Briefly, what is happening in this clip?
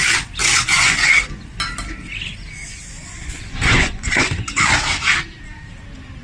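Masons' steel trowels scraping mortar and tapping bricks and a metal mortar pan.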